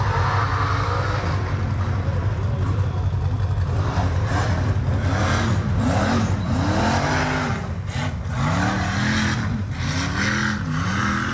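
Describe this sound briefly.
Off-road race vehicle engines revving, their pitch climbing and dropping again and again over a steady low engine drone.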